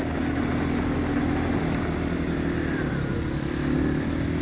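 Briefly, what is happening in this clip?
Dirt bike engine running on a trail ride, its pitch rising and falling with the throttle.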